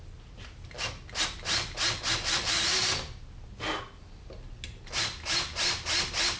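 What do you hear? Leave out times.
Cordless drill boring a hole in an aluminium part held in a vise with a 5/32 in (3.97 mm) bit, sizing the hole for tapping a thread. The drill runs in short repeated bursts.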